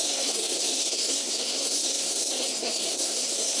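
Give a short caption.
A large fire burning: a steady rushing hiss.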